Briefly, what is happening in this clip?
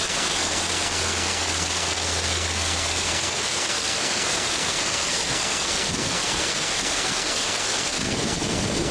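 River water rushing over rocks in shallow white-water rapids below a dam: a steady, loud rush.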